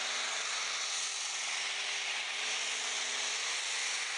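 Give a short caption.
Modified pulling tractor's engine running flat out as it drags the brake sled down the track.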